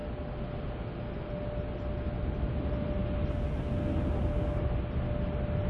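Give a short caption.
Automated car wash heard from inside the car: a steady rush of spray and wash machinery with a constant high hum.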